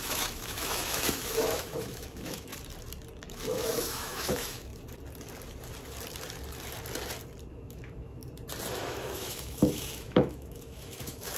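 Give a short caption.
Tissue paper rustling and crinkling as it is pulled back and the shoes are lifted out of the box.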